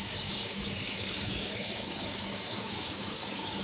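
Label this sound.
compressed air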